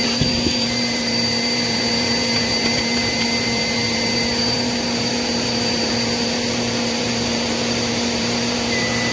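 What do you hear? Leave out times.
Vacuum cleaner running steadily, a constant motor whine over the rush of its suction.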